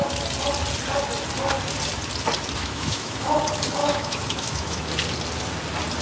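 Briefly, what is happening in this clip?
Water from a garden hose splashing on a dog's coat and the wet concrete in many small drips and splashes, as the soap is rinsed out of the dog.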